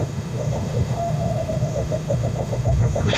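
A chicken clucking faintly, with one drawn-out note in the middle and then a quick run of clucks that grows louder. A louder rustle starts just before the end.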